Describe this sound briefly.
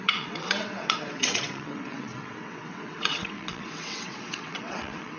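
Metal ladle clinking and scraping against an aluminium pressure cooker and a steel bowl as dal is served, with a series of irregular light clinks over a steady low hum.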